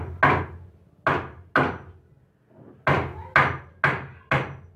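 Claw hammer driving a nail into a wooden batten on a wooden shoring post: sharp wooden blows with a short ring, about nine in all, mostly in pairs half a second apart, with a pause of about a second near the middle.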